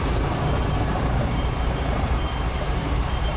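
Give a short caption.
A 20 m truck's diesel engine running as it reverses, with its reversing alarm beeping in a steady repeating pattern.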